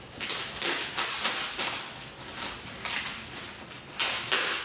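Plastic wrapping and cardboard flaps being handled while a shipping box is opened, rustling and crinkling in a run of irregular swishes.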